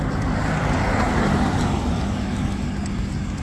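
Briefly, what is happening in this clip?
A car driving past on the street.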